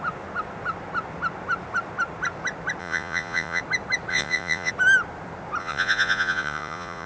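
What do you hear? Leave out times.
Caucasian snowcock singing.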